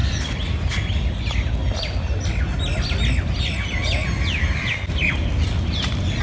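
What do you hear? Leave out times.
Many small birds chirping and calling in trees, a busy chorus of short chirps over a low steady rumble.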